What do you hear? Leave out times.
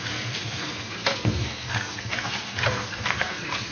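Kitchen tap running into a steel bowl in a steel sink while hands rinse pieces of fish.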